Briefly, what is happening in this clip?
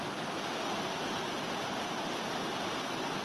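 Rushing water of a small waterfall on a woodland brook.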